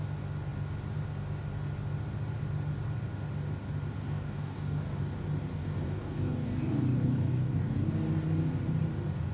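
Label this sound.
hum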